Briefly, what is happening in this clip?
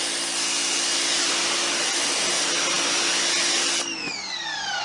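1800-watt, 2300 psi electric pressure washer running steadily, its motor and pump humming with a high whine under the hiss of a 15-degree fan of water spraying onto a mossy wooden deck.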